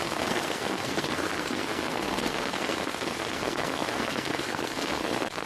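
Steady rain falling on a flysheet stretched overhead: an even hiss made of many separate drop taps.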